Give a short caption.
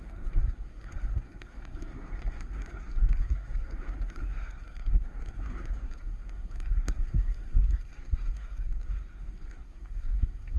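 Snowboard riding through deep powder, picked up by a camera on the rider: a muffled, uneven rumble of board and wind with frequent irregular thumps and knocks as it rides over bumps in the snow.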